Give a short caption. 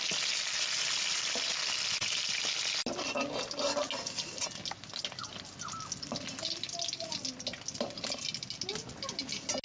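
Climbing perch sizzling as they fry in hot mustard oil in a steel karahi, with a spatula stirring and turning the fish.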